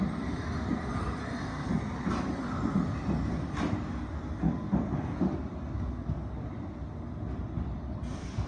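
London Underground District line train pulling out of the station and running off into the tunnel: a steady rumble of wheels on track with a few sharp clacks, easing slightly as it draws away. A brief hiss comes near the end.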